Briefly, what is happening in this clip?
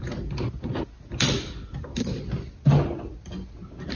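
Clicks, clacks and knocks of a sanding mandrel being changed in a cordless drill's chuck and small tools being picked up and set down on a table, with a few louder knocks among many small ticks.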